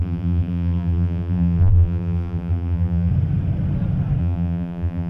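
Low, steady engine rumble, with a single sharp thump about one and a half seconds in.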